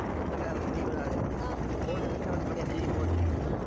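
Small motorboat's engine running steadily under way, a continuous low rumble.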